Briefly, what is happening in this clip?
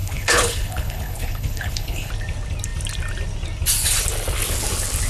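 Gram-flour-battered egg pieces frying in hot oil.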